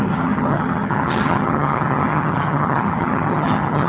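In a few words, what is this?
ambient noise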